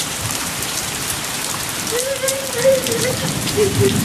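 Steady rain falling on lawn and pavement, a constant hiss with many sharp drop hits. From about halfway through, a high, wavering voice holds a long drawn-out sound over the rain for about two seconds.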